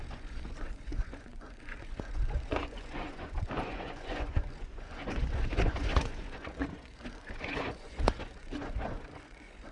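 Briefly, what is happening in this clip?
Mountain bike rattling and knocking over rocky dirt singletrack, with tyre noise and wind rushing over the rider-mounted microphone.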